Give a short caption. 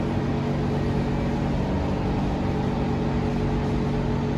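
Inside a Siemens C651 metro car, a steady electrical hum of several held tones.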